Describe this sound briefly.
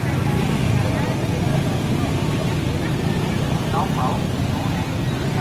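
Motorbike and scooter traffic running steadily, with many people talking at once in the background.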